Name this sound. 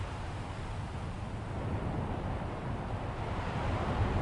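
foghorn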